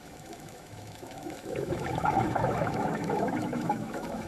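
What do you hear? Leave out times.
A scuba diver's exhaled breath bubbling out of the regulator underwater.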